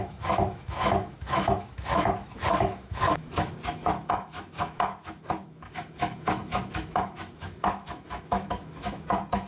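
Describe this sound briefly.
Chef's knife chopping red onion on a wooden cutting board.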